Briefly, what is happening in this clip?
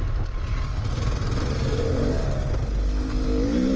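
KTM 300 two-stroke dirt bike engine being ridden on a trail, revving up and down again and again as the throttle is opened and shut, over a steady low rumble.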